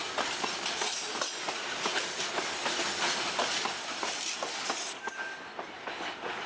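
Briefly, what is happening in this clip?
Heavy freight wagons loaded with pig iron and iron ore rolling past close by, their steel wheels clacking rapidly over the rail joints, with a few brief wheel squeals.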